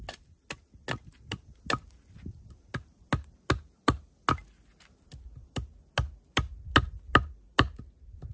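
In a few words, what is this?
hand tool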